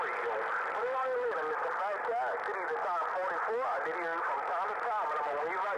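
A distant station's voice coming through a President HR2510 radio's speaker: thin and hard to make out, cut to a narrow band and laid over steady static hiss. A steady low hum cuts off just after the start.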